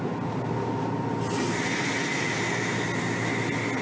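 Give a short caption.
Inside a Kotoden 1300-series electric car (ex-Keikyu 1000, resistance-controlled DC motors).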